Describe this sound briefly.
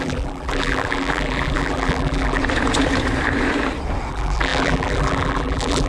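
Transition Sentinel mountain bike ridden down a trail: wind rushing over the microphone, with tyres rolling over dirt and many short knocks and rattles from the bike over bumps.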